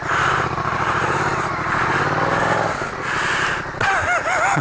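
Motorcycle engine running at low revs while the bike creeps slowly over a dirt hillside, easing off about three seconds in. Near the end there are a couple of sharp knocks and a short wavering voice-like sound.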